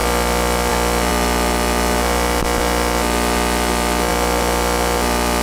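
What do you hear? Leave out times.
Steady electrical hum on the audio line.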